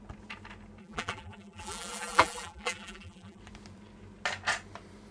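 Cordless drill-driver running briefly, for under a second, to back a screw out of a plastic power strip's casing. Sharp plastic clicks and clatter come before and after it as the casing is handled and opened.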